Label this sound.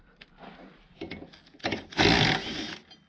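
impact driver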